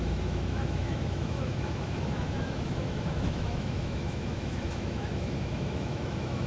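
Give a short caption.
Cabin sound of a NABI 416.15 transit bus under way: a low engine drone that swells and eases as it pulls away and slows.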